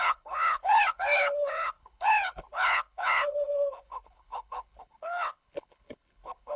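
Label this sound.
chicken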